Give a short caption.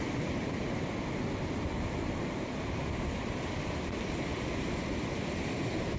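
Steady roar of surf and wind on an open beach, with wind rumbling on the microphone.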